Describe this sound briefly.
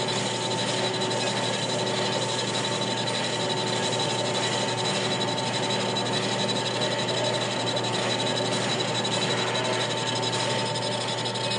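Metal lathe running steadily with a large steel disc spinning in its chuck: an even mechanical noise with several steady whining tones over it.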